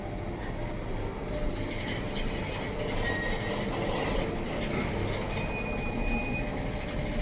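Container flat wagons of a freight train rolling past: a steady rumble and rattle of wheels on rail, with a few short high-pitched wheel squeals, one near the middle and one about three-quarters through.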